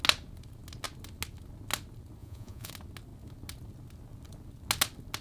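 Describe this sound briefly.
Birch logs burning in a fireplace: irregular sharp crackles and pops, sometimes several in quick succession, over a low steady rumble of the flames.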